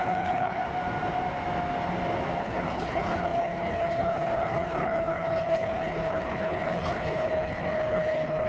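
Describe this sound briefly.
Kintetsu 1021 series electric train running, heard from inside the car.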